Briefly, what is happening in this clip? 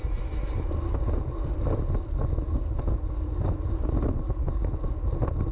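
Wind buffeting a road bike's camera microphone, a steady loud low rumble, over the tyre and road noise of the bike rolling along the pavement, with scattered small ticks from road bumps.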